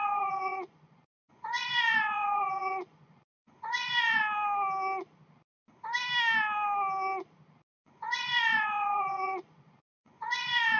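A cat meowing, each meow about a second and a half long, rising then falling in pitch. The same meow repeats identically about every two seconds, six times, like a looped recording.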